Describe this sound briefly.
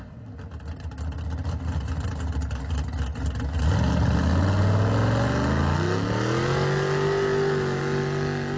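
Pulling truck, a 1957 Chevy pickup, at full throttle hauling the weight-transfer sled down the dirt track.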